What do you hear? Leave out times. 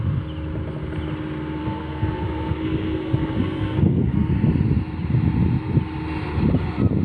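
Tata Hitachi Zaxis 210 hydraulic excavator working: its diesel engine runs steadily under load with a constant hydraulic whine as it dumps a bucket of soil and swings with the boom raised.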